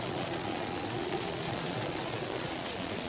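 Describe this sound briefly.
A small waterfall pouring down rock and onto a person standing beneath it: a loud, steady rush of falling water close to the microphone.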